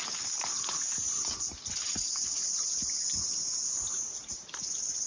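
Footsteps on the forest floor, soft irregular crunches and knocks on leaf litter and twigs, over a steady high hiss.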